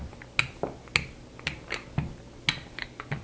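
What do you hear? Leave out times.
Wooden rolling pin rolling out pie dough on a floured wooden board.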